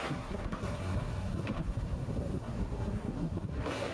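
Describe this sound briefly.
Tracked hydraulic excavator's diesel engine running while its bucket works at a concrete slab, with repeated knocks and crunches of the bucket on the concrete. The engine settles into a steady, even hum in the later part.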